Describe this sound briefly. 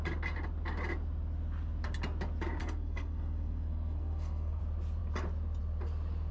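Sharp metallic clicking of a flatbed trailer's cargo-strap winch ratchet, in short clusters of quick clicks as the strap is worked, over a steady low engine hum.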